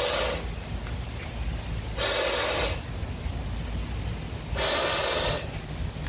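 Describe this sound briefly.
A man inflating a 35-inch latex balloon by mouth.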